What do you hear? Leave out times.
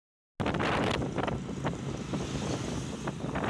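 Loud road and wind noise from a vehicle on the move, with wind rumbling on the microphone. It comes in two stretches that start and stop abruptly.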